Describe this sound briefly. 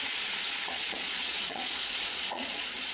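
Cold marinated mutton hitting hot oil in a metal wok.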